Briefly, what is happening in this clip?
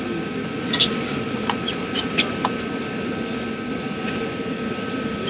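Crickets chirping faintly at night.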